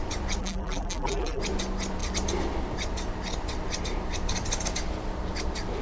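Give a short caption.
Grooming shears snipping a bichon frise's coat in quick runs of clicks, in clusters with short pauses between them.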